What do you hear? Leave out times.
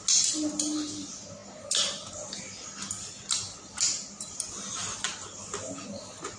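Metal fork and spoon clinking and scraping against a ceramic plate while eating, in sharp irregular clicks.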